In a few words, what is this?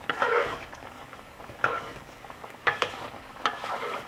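spatula stirring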